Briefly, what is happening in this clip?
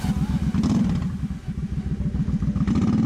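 Kawasaki KFX 700 V-Force quad's V-twin engine running.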